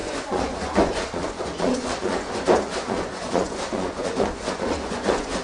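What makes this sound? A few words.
footsteps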